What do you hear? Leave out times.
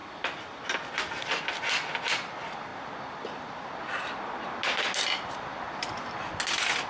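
Hammer striking small steel pieces on a steel welding table.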